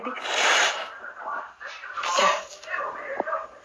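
A woman crying: two short, breathy, hissing sobs, about half a second and two and a half seconds in, with faint broken voice sounds between them.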